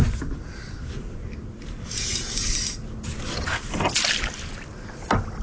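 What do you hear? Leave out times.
Water splashing and sloshing beside a kayak as a hooked largemouth bass thrashes at the surface and a landing net is swept through the water. Several sharp knocks.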